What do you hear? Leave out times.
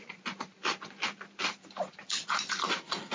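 Close-miked eating sounds of cold noodles.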